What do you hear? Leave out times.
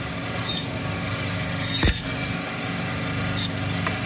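Meat bandsaw running steadily while cutting lamb shoulder.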